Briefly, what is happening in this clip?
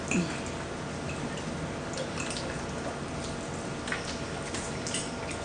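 Scattered light clicks and clinks of forks and spoons against plates and bowls during a meal, over a faint steady room hum.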